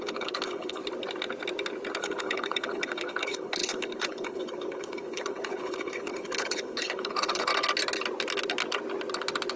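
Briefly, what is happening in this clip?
Fast-forwarded sound of a Phillips screwdriver backing screws out of a plastic battery case: a rapid, irregular run of small clicks and ticks over a steady hum.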